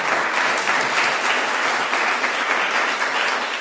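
Audience applauding: dense, steady clapping from many people, easing slightly near the end.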